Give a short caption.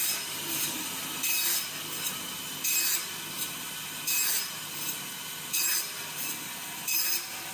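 Hobart 6801 meat band saw starting up.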